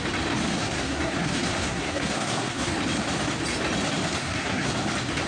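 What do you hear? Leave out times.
Covered hopper cars of a freight grain train rolling past, a steady rumble and rattle with wheels clicking over the rails, and wind buffeting the microphone.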